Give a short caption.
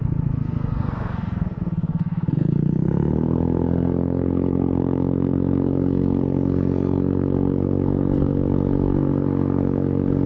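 Motorcycle engine heard from the bike.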